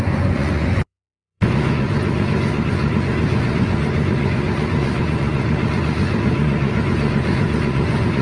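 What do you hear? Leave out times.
A boat's engine running steadily at an even pitch, heard from on board.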